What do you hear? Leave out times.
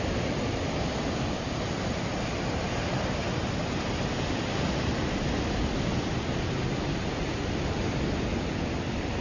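Surf breaking and washing over a rocky shore: a steady rushing noise with a strong low rumble and wind on the microphone.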